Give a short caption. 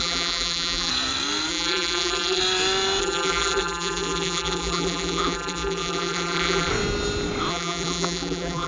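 Radio-controlled autogyro's motor and propeller droning steadily in flight.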